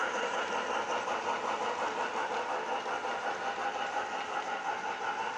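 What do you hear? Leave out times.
Model trains rolling past on layout track: a steady mechanical running noise of electric motors and wheels that slowly gets quieter.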